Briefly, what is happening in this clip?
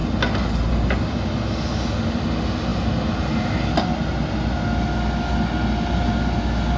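JCB 3DX backhoe loader's diesel engine running steadily under load as the backhoe digs soil, with a few sharp knocks scattered through.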